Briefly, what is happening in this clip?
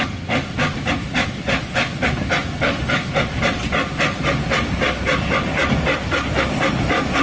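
Narrow-gauge steam locomotive starting a train.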